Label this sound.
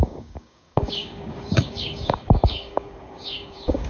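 birds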